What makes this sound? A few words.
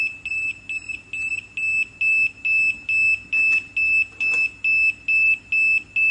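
buzzer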